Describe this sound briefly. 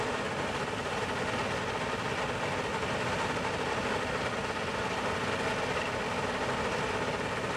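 Small tracked rice combine harvester running steadily, its engine and threshing machinery holding an even, constant pitch as it unloads grain.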